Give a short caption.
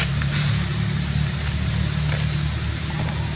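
Steady low engine hum, with a few faint clicks.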